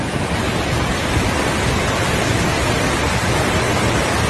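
Muddy floodwater rushing down a river channel in a steady, unbroken wash of noise.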